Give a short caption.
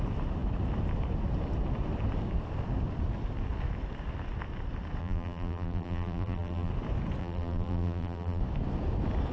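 Wind buffeting an action camera's microphone, over the rumble of mountain bike tyres rolling down a gravel track.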